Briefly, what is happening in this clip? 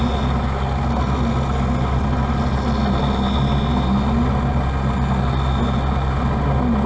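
Optical lens edger running, its bevel wheel grinding about a quarter millimetre off the edge of a Transitions bifocal plastic lens so it will fit the frame. A steady motor hum.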